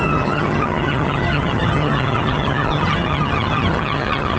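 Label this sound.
goose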